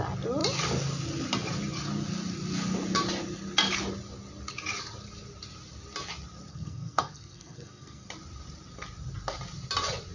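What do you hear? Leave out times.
Metal spatula stirring chicken pieces in a wok, with repeated clicks and scrapes against the pan over the sizzle of frying.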